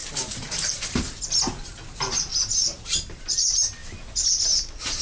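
Small birds cheeping in short high-pitched bursts, several over a few seconds, with a single sharp knock about half a second in.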